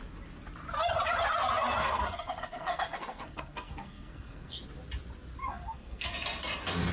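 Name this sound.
poultry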